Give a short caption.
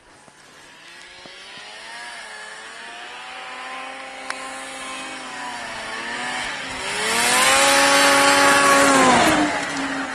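Arctic Cat ZR 600 snowmobile's two-stroke engine passing by.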